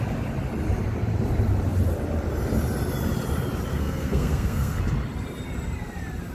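Street traffic: the low rumble of a passing vehicle, with a faint whine that falls in pitch from about two seconds in until near the end.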